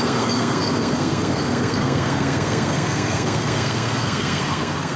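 Steady background rumble with faint, short high-pitched chirps over it.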